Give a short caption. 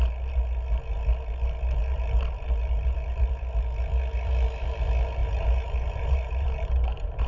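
Steady deep rumble and rushing of wind buffeting and road noise on a camera mounted on a moving bicycle, its tyres rolling over pavement.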